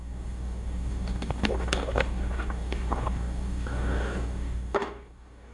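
Thin plastic water bottle crinkling and crackling while being drunk from, with a sharp click about four and a half seconds in as the drinking stops.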